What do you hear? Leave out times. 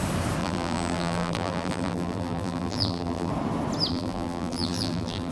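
Steady low hum of street traffic.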